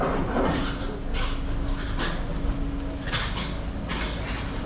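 Street noise: a steady low hum under short hissing rushes that come about every second.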